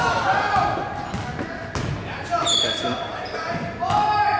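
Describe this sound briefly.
Basketball game in a gymnasium: the ball bouncing on the hardwood floor amid footfalls, with raised voices of players, coaches and spectators calling out, unintelligible and echoing in the hall.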